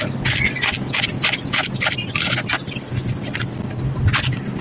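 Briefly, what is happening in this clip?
Kitchen knife slicing an eggplant into rounds on a wooden chopping board.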